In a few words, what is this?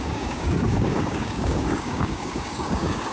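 wind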